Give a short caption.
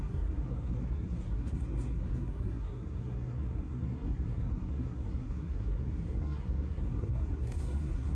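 Steady low rumble of a car's engine and tyres, heard from inside the cabin as the car moves slowly.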